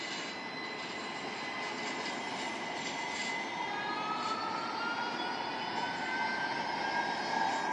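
Low-floor electric streetcar approaching, with a whine from its traction motors over a steady wash of running noise. The whine rises slowly in pitch from about halfway through as the car picks up speed.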